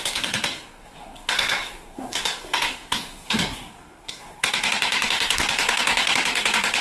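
Corded handheld electric percussion device pressed against the patient's hip and back, hammering in rapid, even taps. It comes in short bursts of under a second at first, then runs steadily from about four and a half seconds in.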